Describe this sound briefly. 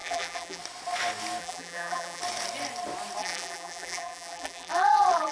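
Wrapping paper crackling and tearing as a child rips open a present, in irregular rustles.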